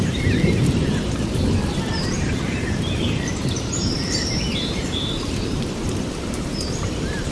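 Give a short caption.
Songbirds chirping and trilling over a steady low rushing background.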